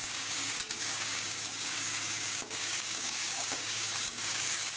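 Chopped sem (flat beans) frying in hot oil in a kadhai, with a steady sizzle. A few short knocks of the spatula against the pan come as they are stirred.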